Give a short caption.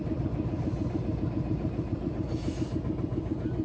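Vintage Landini hot-bulb (testa calda) tractor engine running with a steady, rapid pulsing beat.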